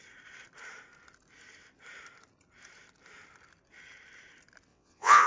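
A cyclist's hard, rhythmic breathing, about two breaths a second, from the effort of pedalling up a steep mountain climb. One sudden loud burst comes about four and a half seconds in.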